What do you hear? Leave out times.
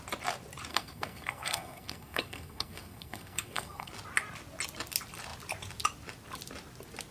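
Close-miked eating of fried kembung mackerel and rice by hand: biting and chewing with many small crunches and clicks.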